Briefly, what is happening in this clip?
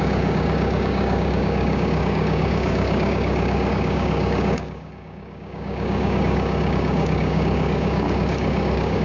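Tractor engine idling steadily.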